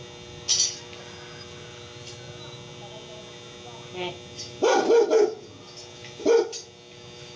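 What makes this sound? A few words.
rooster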